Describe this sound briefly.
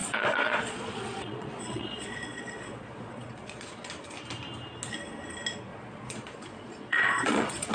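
Wooden spoon knocking and scraping against a nonstick frying pan while stirring a thick mixture.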